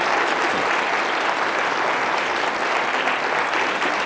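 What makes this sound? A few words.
audience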